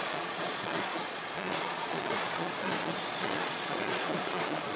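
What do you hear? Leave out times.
Steam train pulling away: a steady hiss of steam under regular sharp beats that come quicker and quicker as the train gathers speed.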